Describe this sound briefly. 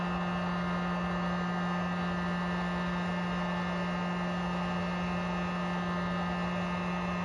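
Electric heat gun running steadily: a constant motor hum with a strong low tone, several fainter higher tones and an even airy hiss of its fan.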